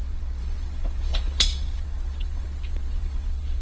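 Light metallic clicks from the removed drum-brake shoe assembly and its springs as it is handled: two sharp clicks about one and a half seconds in, then a couple of faint ticks, over a steady low hum.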